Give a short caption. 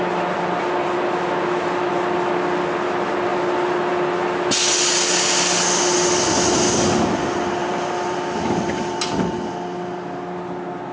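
Inside a JR 415-series electric train pulling into and standing at a station: a steady whine of on-board equipment with several held tones.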